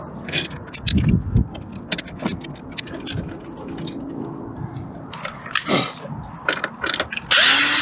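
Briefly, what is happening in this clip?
Hand ratchet clicking on an 8 mm socket as the throttle body bolts are loosened, with scattered knocks and clatter of tools and metal parts.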